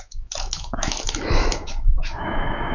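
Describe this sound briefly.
Crinkling, crunching and clicking of a foil trading-card pack wrapper and its cards being handled close to the microphone, in short irregular bursts.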